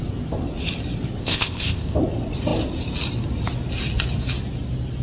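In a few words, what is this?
bear footsteps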